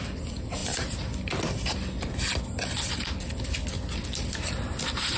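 Pokémon trading cards being handled on a table: faint, scattered clicks and rustles of the cards as they are moved and picked up.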